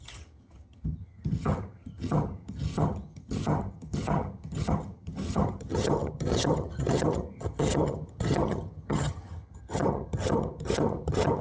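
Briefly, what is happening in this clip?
Kitchen knife cutting onion on a wooden board.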